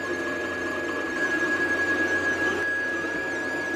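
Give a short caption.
Anycubic i3 Mega 3D printer printing: its stepper motors whine in faint gliding tones over a steady high tone.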